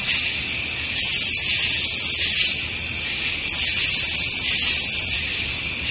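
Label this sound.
insect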